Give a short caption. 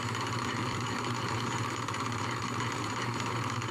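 1920s Wade bench lathe running steadily under power from an old electric motor through a pulley drive, with a constant low hum and whir as the chuck spins.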